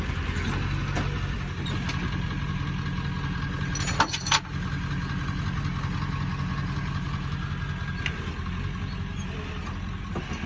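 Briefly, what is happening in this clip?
A flatbed tow truck's engine idling steadily throughout, with a few sharp knocks and clanks over it.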